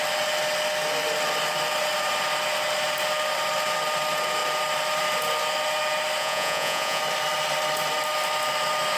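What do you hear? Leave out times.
Small 12 V DC motor of a homemade Van de Graaff generator running steadily and driving its charging belt: an even whir with a constant whine.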